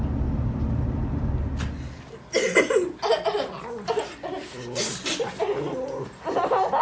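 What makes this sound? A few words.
car interior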